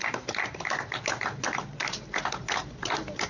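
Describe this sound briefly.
A group of people clapping, a quick, uneven scatter of sharp hand claps.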